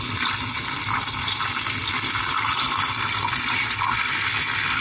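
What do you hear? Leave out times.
Melted butter bubbling and crackling in a small stainless steel saucepan on a gas hob.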